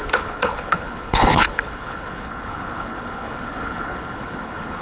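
Four sharp metallic clicks about a third of a second apart and a brief scraping rustle in the first two seconds, from hand work on the open engine as it is turned over to top dead centre; after that only a faint steady hiss.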